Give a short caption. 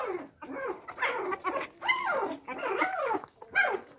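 Newborn Labrador puppies crying: about a dozen short high squeals and whines, each falling in pitch, coming one after another.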